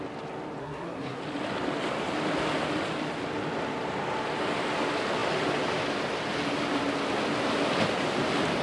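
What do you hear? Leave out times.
Outboard-powered boats running fast through rough inlet water: the rush and splash of spray and surf, with wind on the microphone.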